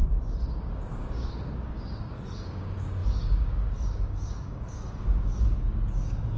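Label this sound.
bird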